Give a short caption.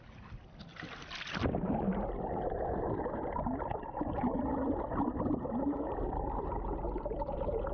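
Water lapping and splashing around a small outrigger boat, with light wind on the microphone.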